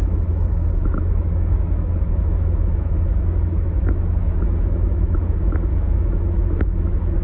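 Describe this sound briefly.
Steady low rumble of a car's road and engine noise at highway speed, heard from inside the car.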